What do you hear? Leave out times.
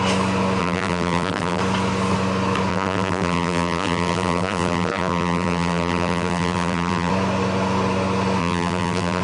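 Paper booklets and inserts handled in an open plastic Blu-ray case.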